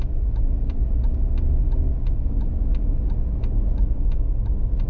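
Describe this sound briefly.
Car engine idling at a stop.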